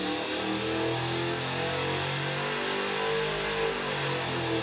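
Race-built test engine running under load on an engine dynamometer during a dyno pull, heard through a knock-detection box: a steady, loud, harsh mechanical drone with several shifting tones.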